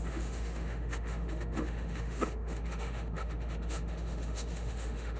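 Scissors cutting crayon-coloured paper: a string of short, irregular snips with light paper rustling.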